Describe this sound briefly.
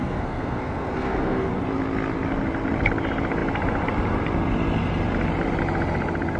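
Airbus A321neo's Pratt & Whitney PW1100G geared turbofans at takeoff power as the jet climbs out after departure: steady jet engine noise with faint humming tones.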